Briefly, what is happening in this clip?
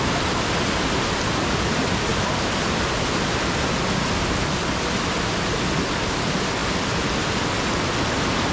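Waterfall cascade: whitewater rushing and splashing over boulders close by, a steady, unbroken rush of water.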